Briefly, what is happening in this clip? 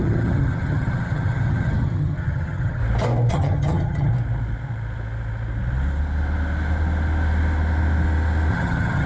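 Takeuchi TB070 compact excavator's diesel engine running steadily while the boom and bucket are worked.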